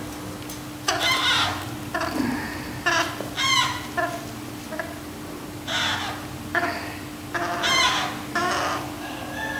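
Red-breasted parakeet chick giving a string of short calls, a dozen or so, about one every half second to a second, while it is hand-fed.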